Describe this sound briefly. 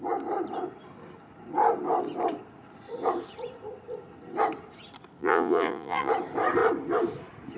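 Dog barking repeatedly, in runs of short barks separated by brief pauses.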